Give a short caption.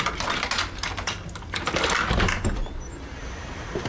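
Keys rattling and a key clicking in the lock of a wooden door, many light clicks.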